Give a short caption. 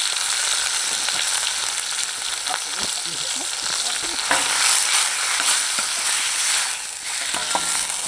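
Sliced pork sizzling and frying in a wok over a hot wood fire, stirred with a metal ladle that scrapes and clicks against the pan.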